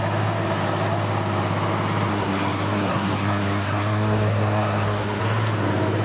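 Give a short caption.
Nissan Patrol 4x4's engine running with a steady low drone as it crawls slowly through deep mud under load.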